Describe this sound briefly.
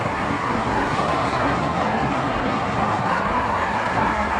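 Road traffic at an intersection.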